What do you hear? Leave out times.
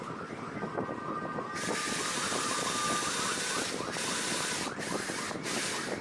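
Cordless drill-driver motor whining in two runs.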